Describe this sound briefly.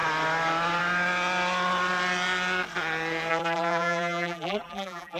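Formula 3 racing car's four-cylinder engine running hard at high revs on a hillclimb.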